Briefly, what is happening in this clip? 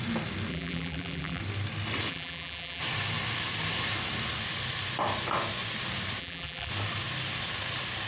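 Onions frying in oil in an aluminium pot, with a metal spoon scraping and knocking against the pot as they are stirred.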